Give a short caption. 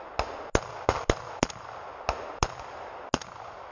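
Rifle fire during a squad live-fire drill.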